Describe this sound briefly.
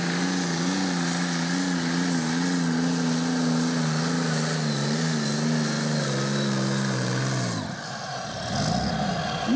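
Competition pulling vehicle's engine running hard under full load, holding a steady, slightly wavering pitch.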